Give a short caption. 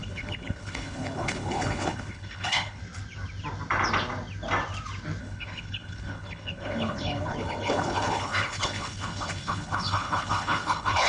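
Young chickens cheeping and clucking, with runs of quick, high, repeated chirps.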